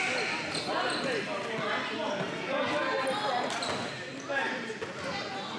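A basketball bouncing on a gym floor, with a mix of voices from players and onlookers echoing through a large indoor gym.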